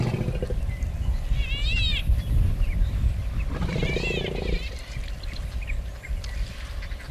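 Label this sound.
animal call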